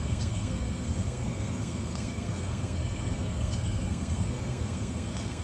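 Insects calling outdoors: a short high chirp repeats about every second and a half over a faint steady high trill, with a steady low rumble underneath.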